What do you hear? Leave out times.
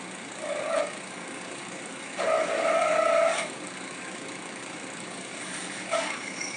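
Hurco BMC 20 CNC vertical machining center milling a metal plate: the spindle and cutter run with a steady machining noise.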